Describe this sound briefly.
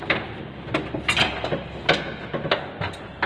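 Hand work on a forklift's engine compartment: irregular clicks, clanks and knocks of parts and caps being handled, about a dozen sharp ones, over a low steady hum.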